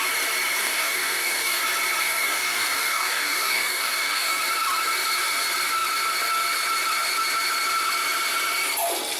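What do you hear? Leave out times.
Bandsaw running and cutting through a cedar block, a steady whine with sawing noise.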